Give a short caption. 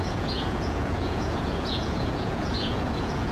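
Amtrak passenger train of stainless-steel coaches pulling away along the tracks.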